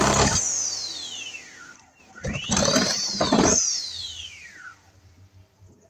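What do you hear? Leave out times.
Electric power tool run in two short bursts while cutting an opening in a house wall for a light box; each time the motor spins up with a rising whine and winds down with a falling whine after the trigger is let go.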